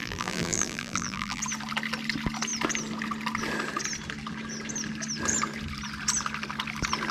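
A small boat motor hums steadily with its propeller set shallow, just touching the water surface, so it churns and splashes the water. A bird chirps over it, short notes about twice a second.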